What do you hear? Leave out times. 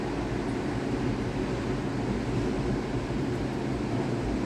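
Steady low roar of heavy surf breaking on the beach, with no distinct single crash.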